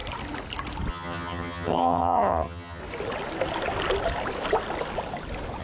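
Steady low outdoor rumble. About two seconds in, a person lets out a short held vocal sound that drops in pitch as it ends.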